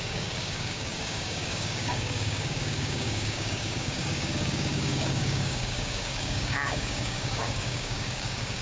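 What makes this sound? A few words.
sizzling food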